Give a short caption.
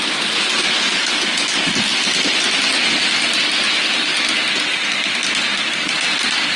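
Model trains running on a model railway layout.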